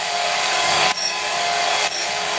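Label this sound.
table saw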